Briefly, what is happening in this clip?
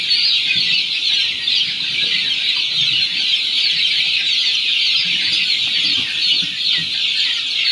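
A brood of many chicks peeping at once, a dense, unbroken high-pitched chorus of short cheeps.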